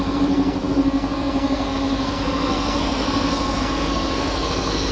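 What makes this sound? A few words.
engine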